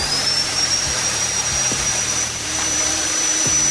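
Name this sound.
cut-off saw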